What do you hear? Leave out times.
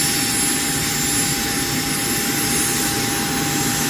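Boeing 777-9's GE9X jet engines running at idle while the aircraft stands on the runway: a steady whine with thin held tones over a low rumble.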